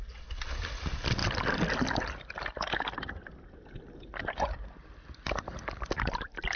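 Seawater splashing and gurgling around a camera as it goes under the surface, with a dense rush of bubbling in the first few seconds, then choppy splashes as it bobs back up at the surface near the end.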